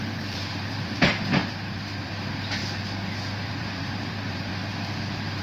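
Steady hiss of a frying pan of bitter gourd, black bean sauce and a splash of water cooking on a gas stove. Two knocks come close together about half a second in.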